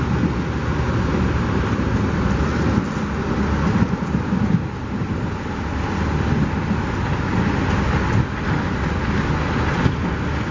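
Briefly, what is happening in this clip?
Diesel engines of a Terex wheel loader and a dump truck running loudly and steadily at close range during night snow clearing, a continuous low engine rumble that rises and falls a little.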